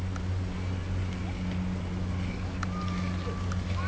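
A steady, loud, low mechanical hum, like a motor running, that holds unchanged throughout.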